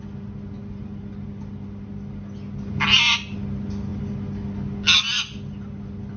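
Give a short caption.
Indian ringneck parakeet screaming.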